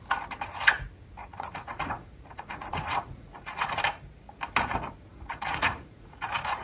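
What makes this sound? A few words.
brush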